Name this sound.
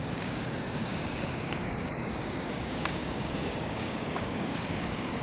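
insect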